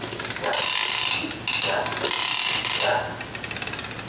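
Trolling reel's ratchet clicking rapidly in several short bursts as the reel is turned by hand; its clicker mechanism still makes noise.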